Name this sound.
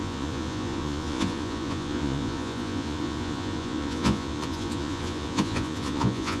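heater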